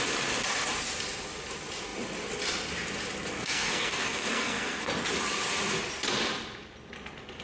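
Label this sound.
conveyor line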